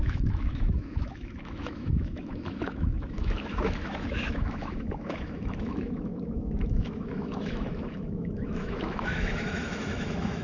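Wind buffeting the microphone over water lapping against a kayak's hull, with scattered knocks and bumps from the boat and the angler's handling. About nine seconds in comes a sharp click, followed by a steady hiss.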